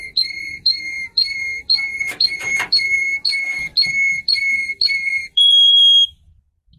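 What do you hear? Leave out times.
Canary singing.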